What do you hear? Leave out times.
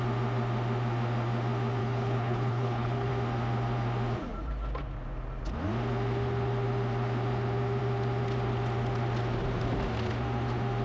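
Forklift working in the scrapyard. First clicks and metal rattling.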